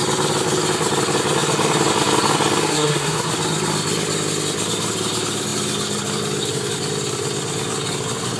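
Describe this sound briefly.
Mercury 60 hp outboard motor running at idle just after a cold start, following a couple of days unused.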